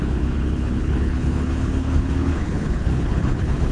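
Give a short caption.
Harley-Davidson SuperLow 883's air-cooled V-twin running under acceleration.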